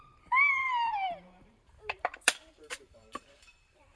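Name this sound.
child voice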